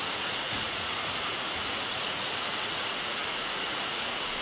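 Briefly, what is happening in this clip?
Steady low hiss of background recording noise, with a few faint, short scratches of a felt-tip marker drawing lines on paper.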